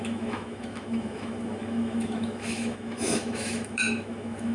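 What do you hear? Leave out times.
Metal chopsticks clicking and scraping against a ceramic bowl, with the wet mouth sounds of slurping and chewing shredded carrot salad.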